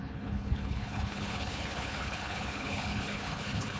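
Lifted GMC Sierra pickup's engine idling steadily, with an even low hum.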